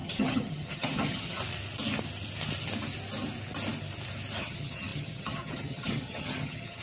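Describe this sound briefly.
Slotted metal spatula stirring and scraping shredded chicken and onions frying in oil in a metal wok, with a steady light sizzle under irregular scrapes and clicks of the spatula on the pan.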